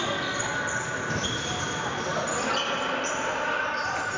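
Futsal match play on an indoor court: many short, high squeaks of players' shoes on the floor, with knocks of the ball being kicked and bouncing.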